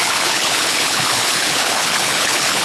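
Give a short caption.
Steady rush of running water, a constant hiss with no breaks.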